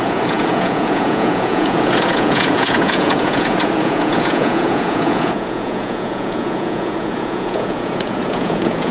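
Steady road and engine noise of a moving car heard from inside the cabin, with a brief cluster of rattling clicks about two seconds in; the upper hiss eases a little past the middle.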